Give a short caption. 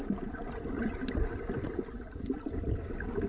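Underwater water noise picked up by a submerged camera: a muffled, uneven low rumble and sloshing, with scattered sharp clicks and pops.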